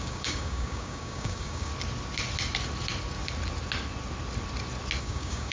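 Toco toucan clicking its bill: about a dozen sharp, scattered clicks, the loudest near the end.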